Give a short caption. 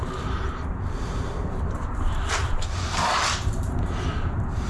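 Gloved fingers rubbing along the wall-to-floor joint of a concrete shower base, smoothing a bead of silicone in soft repeated strokes.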